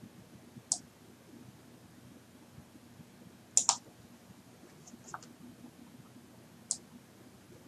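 A few sharp computer mouse clicks over quiet room tone, including a quick double click about halfway through.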